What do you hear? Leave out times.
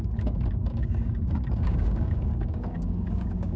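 Steady low road and engine rumble heard inside the cabin of a Mini Paceman being driven.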